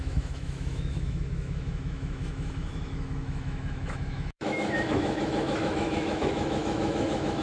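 An engine running steadily with a low, even hum as a tipper trailer's hydraulics are tested. About halfway through it cuts off abruptly and a different steady machine hum, with a higher tone, takes over.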